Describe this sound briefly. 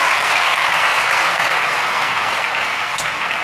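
Large audience applauding.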